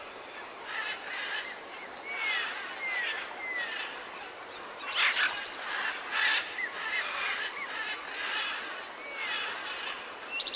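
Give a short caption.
Birds chirping and calling over a faint steady hiss.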